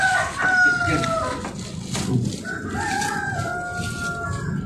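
A rooster crowing twice, each a long crow of about two seconds whose pitch sags at the end, the second starting about a second after the first ends.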